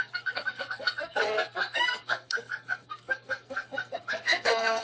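A chicken clucking in a rapid, even run of short clucks, broken by two longer, louder squawks, one about one and a half seconds in and one near the end.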